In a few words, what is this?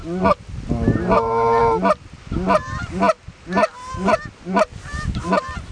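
goose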